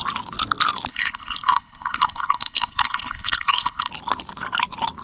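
Irregular small clicks, taps and rattles of plastic and metal parts being handled as an optical disc drive is taken apart by hand.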